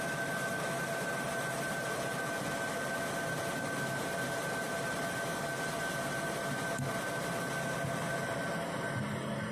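CO2 laser marking machine running while it marks plywood: a steady hiss and hum with two steady whining tones, one high and one lower. There is a single sharp click about six and a half seconds in, and the upper hiss thins out near the end.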